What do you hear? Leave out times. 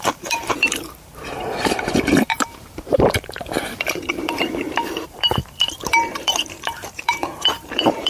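Close-miked eating: chewing and crunching food, with a metal spoon and utensils clinking against bowls many times. A few louder noisy bursts stand out.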